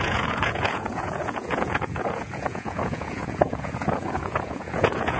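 Wind buffeting the microphone over the rush and hiss of water and spray as an iFLY15 catamaran sails at speed, with scattered splashy hits throughout and one sharp tap about three and a half seconds in.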